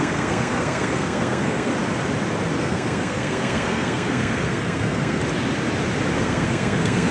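Surf on a sandy beach, a steady, even wash of noise.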